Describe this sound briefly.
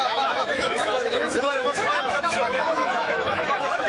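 A crowd of people talking at once, many voices overlapping into a continuous chatter.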